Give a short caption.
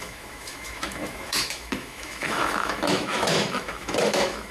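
Sharp plastic clicks and knocks from a Xerox WorkCentre 6605DN laser printer as its side cover hangs open and a black unit inside is unlatched and pulled out by hand. About seven separate clicks.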